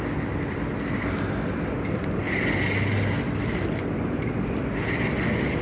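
Baitcasting reel being cranked on a steady retrieve, its gears whirring over a steady rumbling background. A higher whine comes and goes, mostly in the middle and again near the end.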